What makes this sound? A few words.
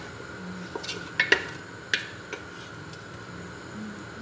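stirring spoon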